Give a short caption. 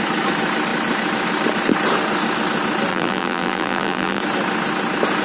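Van engine idling steadily.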